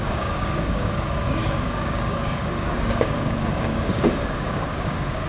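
Steady low outdoor rumble with faint distant voices and a thin steady high tone, broken by two short knocks about three and four seconds in.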